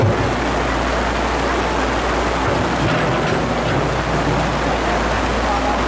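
Heavy rain pouring down, a dense, steady hiss.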